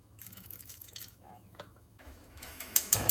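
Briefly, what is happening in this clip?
Water poured into a stainless saucepan of eggs.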